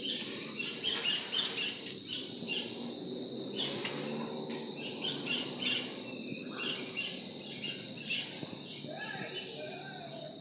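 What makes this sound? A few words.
insects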